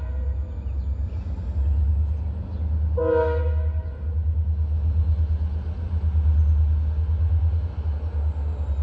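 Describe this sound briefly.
Diesel locomotive approaching a grade crossing, its engine a steady low rumble.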